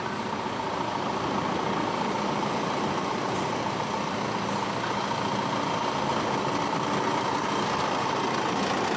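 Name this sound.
traffic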